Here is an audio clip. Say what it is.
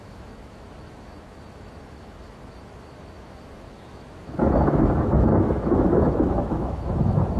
Soundscapes > Nature
Summer Thunder
The rumble of thunder followed by a thundershower. The background sound is calm at first, with summer crickets, then the rain arrives. I recorded this sound in a backyard surrounded by stone walls and pavers. * No background noise. * No reverb nor echo. * Clean sound, close range. Recorded with Iphone or Thomann micro t.bone SC 420.
ambience, ambient, blast, bolt, crickets, detonation, downpour, electricity, explosion, field-recording, flash, heat, hot, lightning, nature, outburst, rain, raining, rolling-thunder, rumble, rumbling, shower, storm, summer, thunder, thunderbolt, thunder-storm, thunderstorm, water, weather